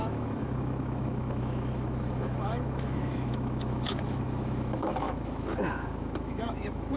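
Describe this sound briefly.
Toyota Prado 90 series engine idling steadily while the vehicle stands still.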